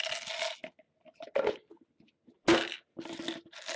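Hands handling a plastic LEGO set container: scraping and rustling plastic in short bursts, with one sharp plastic click or snap a little past halfway.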